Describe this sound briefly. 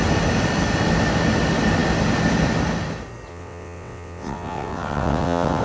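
Outdoor air-conditioner condensing units running: first a steady compressor hum with the fan.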